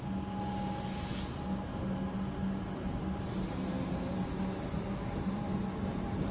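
Comeng electric suburban train moving out along the platform, with a steady low motor hum and bursts of high hiss about half a second in and again around three seconds in.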